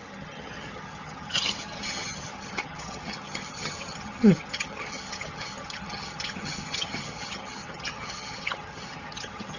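A person chewing a tater round coated in dipping sauce and crushed potato chips, with small crunches throughout. About halfway through there is a short, falling hum of the voice.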